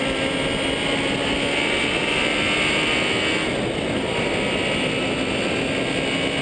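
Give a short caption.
Vehicle driving along a road, heard from an onboard camera: a loud, steady rush of wind and road noise over a faint engine hum whose pitch rises gently now and then.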